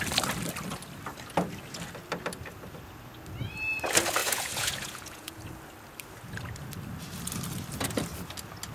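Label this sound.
fish splashing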